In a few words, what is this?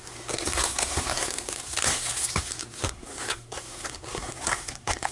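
shrink wrap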